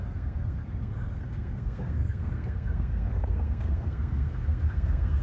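Canada geese and their goslings giving many soft, short calls over a steady low rumble.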